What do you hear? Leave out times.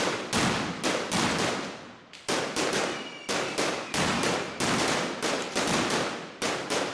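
Mascletà.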